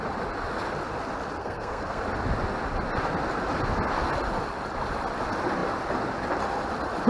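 Sea waves washing and sloshing among the concrete tetrapods of a breakwater, a steady hiss of surf.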